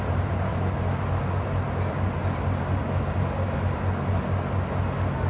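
Steady hum and airy hiss of a laminar airflow cabinet's blower running.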